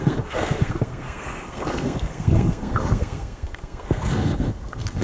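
Shallow river water sloshing around wading legs, with wind buffeting the microphone in uneven low rumbles.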